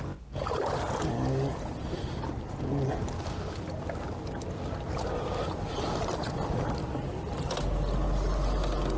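Bass boat on the water: a steady noise bed with a low hum that stops about two and a half seconds in, a short loud burst about half a second in, and a low rumble rising from about seven and a half seconds in.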